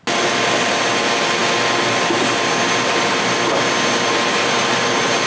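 Shop vacuum running steadily, its hose sucking sawdust off a wooden shelf. The noise comes in abruptly just after the start and holds level.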